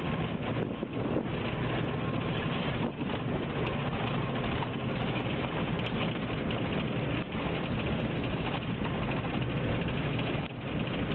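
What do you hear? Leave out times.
Inside a city van driving over an unpaved, stony road: a steady din of engine, road noise and wind, broken by many sharp knocks and rattles as the van's worn-out suspension bangs over the stones.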